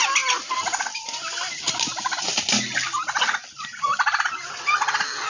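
A flock of Kabir and Rhode Island Red chickens calling and clucking, with a turkey's rapid warbling calls among them. A few sharp knocks stand out, the loudest near the middle.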